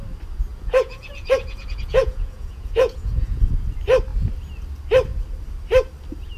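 A dog barking repeatedly, about eight short high-pitched barks roughly a second apart, with wind rumbling on the microphone underneath.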